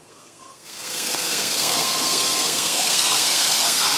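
High-pressure car-wash spray wand blasting water against the van's side window and door, heard from inside the cab. It starts about a second in, swells quickly and holds as a steady, loud hiss.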